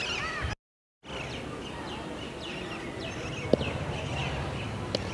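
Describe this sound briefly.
Small birds chirping and calling in quick, short notes over a faint low rumble.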